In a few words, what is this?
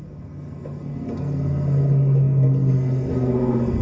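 hand tool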